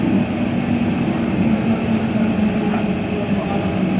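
Steady hum of an SMRT C151 train standing at a station with its doors open, its air-conditioning and onboard equipment running.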